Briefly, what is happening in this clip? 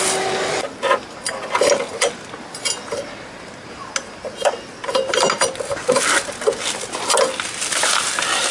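Metal clicks, clinks and scrapes as a Daelim S300 scooter's front brake caliper and its pads are handled and worked with a screwdriver.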